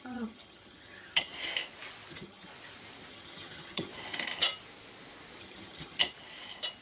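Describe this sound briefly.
Small kitchen knife slicing a cucumber on a ceramic plate. About ten irregular sharp clicks come as the blade cuts through and strikes the plate.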